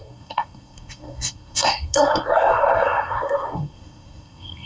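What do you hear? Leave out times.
Knife cutting through a raw carrot onto a wooden cutting board: a few sharp knocks at uneven intervals.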